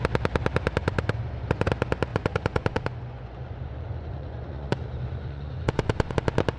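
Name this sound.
gunfire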